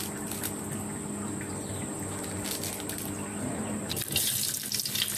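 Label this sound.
frying oil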